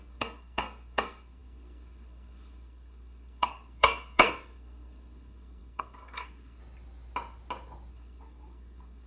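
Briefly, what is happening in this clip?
A kitchen knife clicking against a glass baking dish while slices are cut from a soft layered cake. The sharp taps come in short runs of two to six.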